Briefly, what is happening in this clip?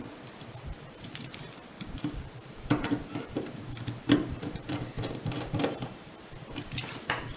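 Keyboard case parts being handled and fitted together by hand.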